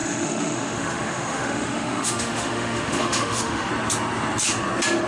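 Lift machine-room machinery running with a steady mechanical hum and whir, with scattered sharp clicks from a little over one and a half seconds in.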